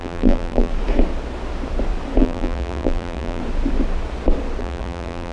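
A few soft clicks and knocks from a knife cutting a short piece of woody plant stem lengthwise on a wooden tabletop, the sharpest knock near the end. Under them runs the steady low hum and hiss of an old film soundtrack.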